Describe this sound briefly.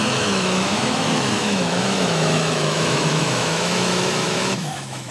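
Diesel pulling tractor's engine running hard under load, its pitch wavering up and down.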